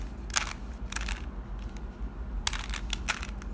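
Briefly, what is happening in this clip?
A plastic 3x3 Rubik's cube being turned by hand, its layers clicking and clacking in quick, irregular snaps. The same corner-insertion sequence is being repeated over and over until the corner piece drops into place.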